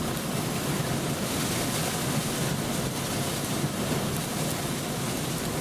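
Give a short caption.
Hurricane Irene's wind blowing hard and without let-up, a dense low rushing rumble with wind buffeting the microphone, in gusts of around 55 to 70 mph.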